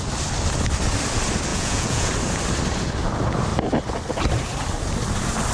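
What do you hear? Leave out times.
Wind rushing over the camera microphone during a ski descent, with a low buffeting rumble throughout. Skis hiss over the snow, the hiss swelling and fading several times as the skier turns.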